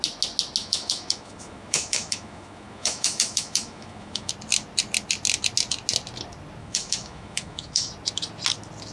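Small plastic toy parts clicking in quick runs, several light clicks a second, with short pauses between the runs.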